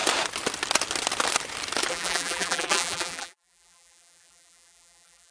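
Wood campfire crackling and popping with sharp cracks, over a dense patter of heavy rain on a plastic tarp overhead. It cuts off abruptly about three and a half seconds in, leaving only a faint steady hiss.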